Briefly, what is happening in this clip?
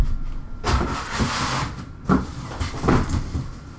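Knocks, bumps and scraping as a cardboard hobby box is worked out of its black foam packing insert and set down on a counter.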